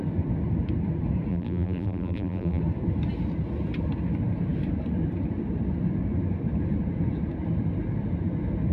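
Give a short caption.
Steady low rumble of a jet airliner rolling on the ground, heard from inside the passenger cabin.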